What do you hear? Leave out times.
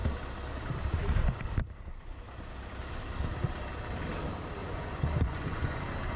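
Honda motorcycle engine idling steadily.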